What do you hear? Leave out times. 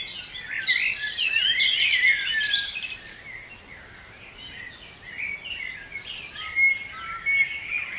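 Outdoor birds chirping and singing, many short, high twittering calls overlapping, coming in bouts with brief lulls between them.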